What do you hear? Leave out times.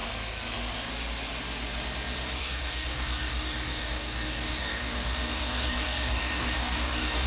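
Rupes dual-action polisher running on car paint during paint correction: a steady motor hum with an even pulsing, growing a little louder as it goes, with the pitch shifting a few times.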